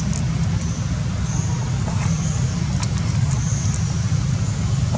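Steady low rumble of outdoor background noise, with a faint high buzzing that comes and goes and a few light clicks.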